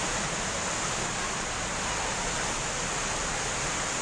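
Glacier-fed waterfall rushing through a narrow rock gorge: a steady, loud rush of falling water.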